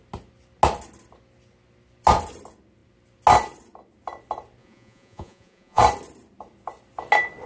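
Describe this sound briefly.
Irregular metal clinks and knocks as tools and aluminium parts of a 6-71 blower are handled on a steel workbench during rotor-to-case clearance setting.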